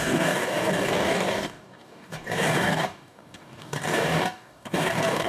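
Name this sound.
moose chewing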